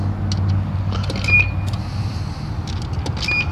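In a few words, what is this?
coin box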